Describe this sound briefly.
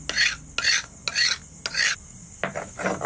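Spice paste being ground on a sil-nora.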